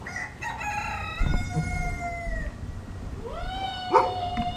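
Rooster crowing twice, two long drawn-out calls about three seconds apart, the second rising and then holding steady.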